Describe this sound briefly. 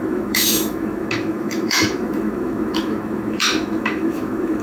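Plastic drinking straw and aluminium soda can being handled.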